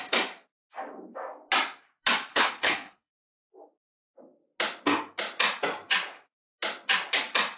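Small magnetic balls clicking sharply as rows of them snap together and onto a growing slab: single clicks at first, then quick runs of clicks, with a short lull around the middle.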